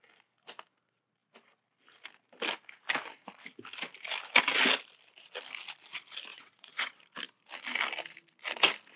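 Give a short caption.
Styrofoam shipping box being opened: a few faint clicks as a blade slits the packing tape.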